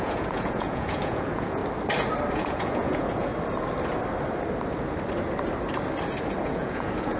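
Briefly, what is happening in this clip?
Airport baggage trolley being pushed along.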